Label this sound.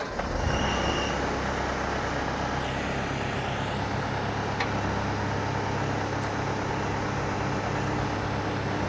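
skid steer engine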